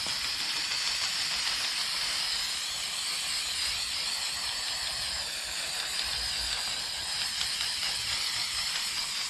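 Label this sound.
spray paint can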